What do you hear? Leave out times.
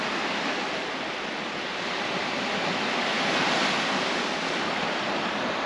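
Small sea waves breaking on a sandy shore.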